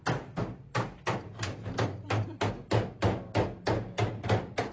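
Steady hammering on a car's sheet-steel roof panel, about three sharp metal blows a second, as the rusted roof is being replaced.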